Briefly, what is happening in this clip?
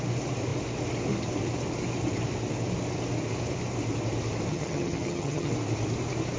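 Steady trickling and bubbling water in a holding tub over the low, steady hum of a pump.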